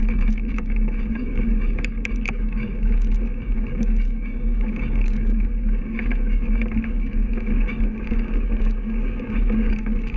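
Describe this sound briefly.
Bicycle riding along a packed-snow road, heard from a camera on the handlebars: a steady rumble of tyres on snow and wind on the microphone, with scattered clicks and rattles.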